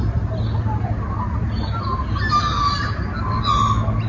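Birds chirping and calling, with a cluster of calls about halfway through, over a steady low hum.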